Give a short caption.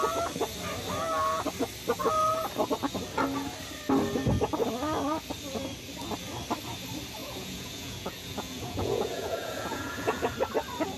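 A flock of hens clucking as they forage.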